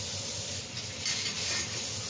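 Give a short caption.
Pots boiling on a gas hob.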